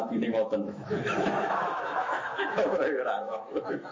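Speech with chuckling laughter running through it.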